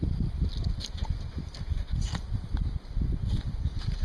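A knife cutting a wild turkey's breast meat free from the bone and the carcass being handled: soft irregular rustling of feathers and skin with many low, dull thumps and a few faint crackles.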